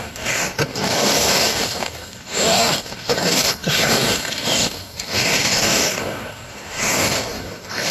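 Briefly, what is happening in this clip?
Traxxas TRX-4 RC crawler driven in repeated throttle bursts on gravel: its electric motor and gears whine up and down while the tyres scrabble and throw gravel.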